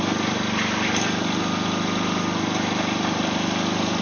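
Pulsar G450RN inverter generator running steadily with no load, an even low hum, its roughly 30-hour break-in done.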